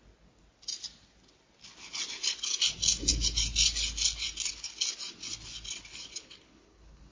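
Crisp fried potato wedge crackling as fingers break it apart: a few crackles about a second in, then dense, rapid crackling for about four and a half seconds.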